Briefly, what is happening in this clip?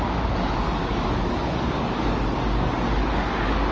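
Steady road traffic: a continuous rumble of engines and tyres from passing cars and buses on a busy city road, with no single vehicle standing out.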